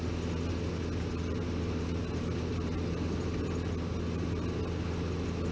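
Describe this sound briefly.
Grape harvester's engine and picking machinery running steadily while harvesting, a constant low drone that holds the same pitch throughout.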